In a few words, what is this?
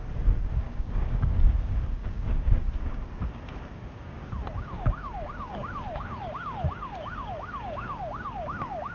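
siren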